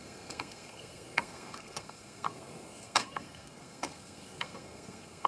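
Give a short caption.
Hand-carved wooden spoon stirring pasta in a metal camp pot, knocking against the pot in scattered sharp clicks.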